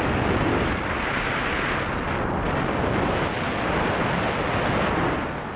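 Wind rushing over a helmet-mounted camera's microphone as a bicycle is ridden along a road: a steady, even rushing noise, easing slightly near the end.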